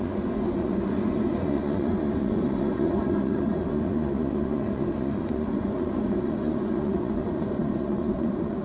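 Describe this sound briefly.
BNSF manifest freight train passing, a steady, continuous rolling noise with a few brief sharp clicks.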